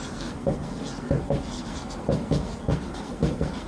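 Marker pen writing on a whiteboard: a string of short, irregular taps and strokes as letters are formed, faint.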